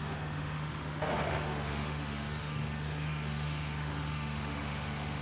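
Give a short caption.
Diesel engines of heavy earthmoving equipment running steadily: a Komatsu hydraulic excavator loading dump trucks, with the trucks' engines idling.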